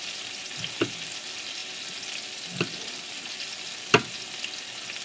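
Pigeon breasts frying in butter in a pan, a steady high sizzle, with three sharp knife taps on a bamboo cutting board about a half, two and a half and three and a half seconds in, the last the loudest.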